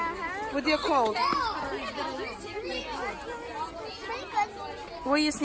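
Children chattering, several voices talking at once and overlapping.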